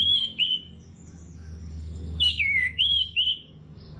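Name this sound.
thrush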